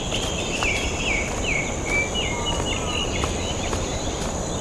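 Birds chirping in short, repeated falling notes over a steady high insect drone.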